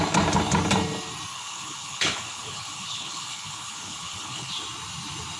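Sliced onions tipped into hot cooking oil in a pot, landing with a clatter of small impacts in the first second, then frying with a steady sizzle. A single sharp knock about two seconds in.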